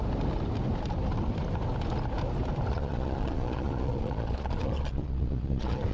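Steady rush of wind on the microphone and tyre rumble from an Intense Tazer Pro electric mountain bike rolling along a dirt singletrack, with a few sharp knocks from the bike over bumps near the end.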